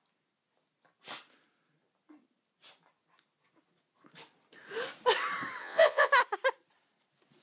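Cocker spaniel puppy squealing and yelping in a loud scuffle on the bedding, the cries rising and falling and breaking into quick short yelps about five to seven seconds in, as it is knocked off the bed.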